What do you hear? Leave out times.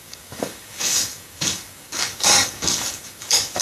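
Small metal parts being rummaged through and handled.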